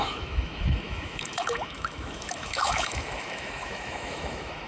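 Water splashing and sloshing as a brown trout is released by hand into a shallow river, with two sharper splashes about a second and a half and three seconds in. A steady, faint river flow follows.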